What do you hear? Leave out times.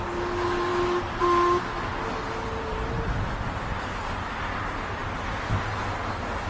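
Steam locomotive working toward the listener with a steady rumble and hiss.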